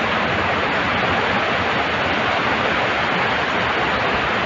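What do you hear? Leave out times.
Heavy rain falling steadily, an even, continuous hiss of the downpour.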